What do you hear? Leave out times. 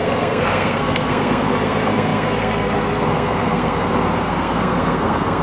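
Antique tractor engines running in a slow parade. The diesel engine of an Oliver Super 99 Diesel tractor is loudest as it passes close.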